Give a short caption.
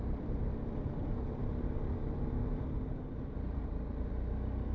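BMW G 310 GS single-cylinder motorcycle engine running under way.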